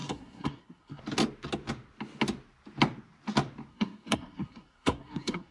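Newly installed CAE short shifter in a Mitsubishi Lancer Evo being rowed through the gears by hand: a quick run of sharp metal clicks and clunks, about two or three a second, as the lever moves across and into the gates.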